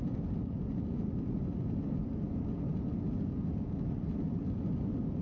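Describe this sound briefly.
Airbus A321 twin jet engines at takeoff power during the takeoff roll, heard from inside the cabin as a loud, steady rumble.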